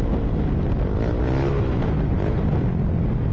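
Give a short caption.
Honda Lead 125 scooter's single-cylinder engine running at steady cruising speed, under heavy wind noise on the microphone.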